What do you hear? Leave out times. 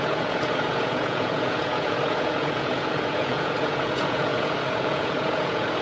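A blower fan running with a steady hum, with a few faint light clicks.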